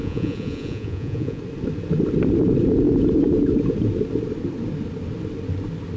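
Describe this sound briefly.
Muffled underwater rumble and bubbling heard through a camera housing, from a scuba diver's breathing.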